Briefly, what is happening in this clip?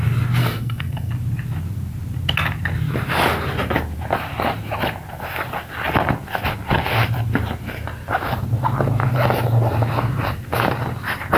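Stiff 600D polyester vest fabric rustling and crinkling as hands handle it, lifting pocket flaps and pulling at elastic straps, with frequent small scrapes and clicks. A steady low hum runs underneath.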